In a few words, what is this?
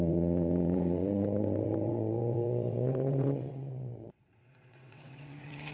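rally car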